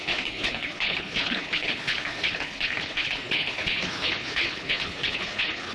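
A boxer's training in a gym: a fast, steady run of sharp taps, about four a second.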